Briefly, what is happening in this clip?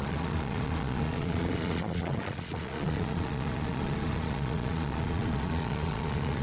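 Goods truck running at highway speed, its engine and road noise heard from inside the cab as a steady, dense low-pitched noise.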